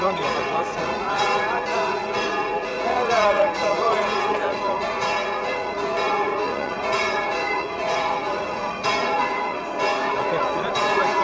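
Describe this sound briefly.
Serbian Orthodox cathedral bells ringing a festive peal in welcome: several bells struck rapidly and without pause, their tones overlapping and ringing on.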